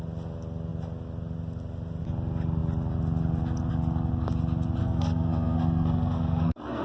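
A small engine running steadily, getting a little louder about two seconds in, then cutting off abruptly near the end and giving way to a rushing, wind-like noise.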